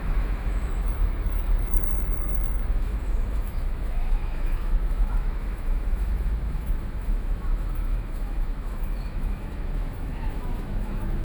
Fangbang Road, Shanghai - in the old district
Walk across the road in the old district, Binaural recording, Zoom H6+ Soundman OKM II